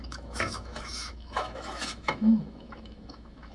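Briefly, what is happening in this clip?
Close-up mouth sounds of eating chewy, spicy boneless chicken feet: wet chewing and slurping.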